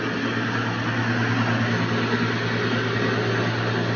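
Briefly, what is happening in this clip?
Small electric stone flour mill (atta chakki) running steadily: a constant low motor hum under an even rushing noise.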